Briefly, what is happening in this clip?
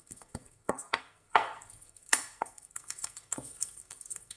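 Apple cider vinegar poured from a bottle over chopped green peppers in a plastic tub: a run of irregular splashes, clicks and taps.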